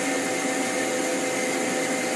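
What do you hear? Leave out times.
Metal lathe running steadily while a boring bar cuts a bearing bore in a metal hub: an even machine hum with several steady whining tones.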